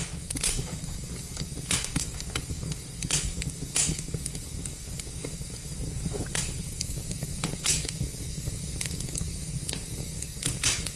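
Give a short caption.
Wood fire crackling in a fireplace: irregular sharp pops and snaps, a few much louder than the rest, over a low steady hiss.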